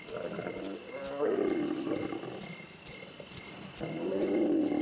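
Lions growling low in three stretches of a second or more each, with the middle one starting sharply. Crickets chirp steadily underneath, about twice a second.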